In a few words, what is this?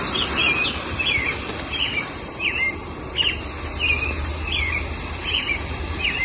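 bird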